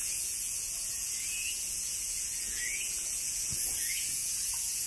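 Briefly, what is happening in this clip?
Cicadas' steady high-pitched summer drone.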